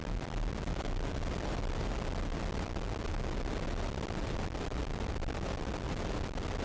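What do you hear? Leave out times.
Loud, harsh, steady noise at near full volume, with a heavy low rumble, like heavily overdriven, clipped audio.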